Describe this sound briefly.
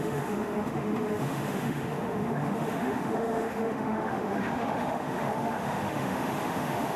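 Stand-up jet ski engines running at the water's edge, their pitch holding and stepping up and down as they are revved, over a steady wash of noise.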